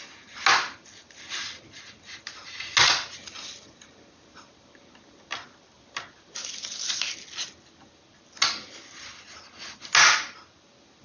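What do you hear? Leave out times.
Alienware 16X Aurora bottom panel's retaining clips snapping loose as a plastic pry tool works along the side seam: four sharp clicks.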